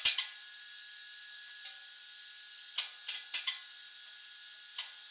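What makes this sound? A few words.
MIG welder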